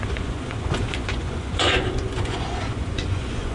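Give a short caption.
Maple sap boiling hard in a wood-fired Dominion & Grimm evaporator: a steady low rumble, with scattered knocks and clinks of a strainer against the pans as the foam is skimmed off.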